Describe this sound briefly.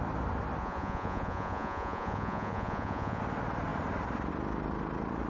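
City street traffic: a steady rumble and hiss of road traffic, with the engines of passing vehicles rising and falling in pitch several times as they go by.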